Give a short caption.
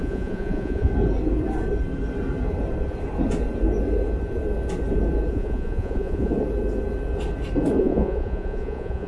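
Talent 3 electric multiple unit running at line speed, heard from the driver's cab: a steady rumble of wheels on rail with a thin steady whine over it and a few sharp clicks now and then.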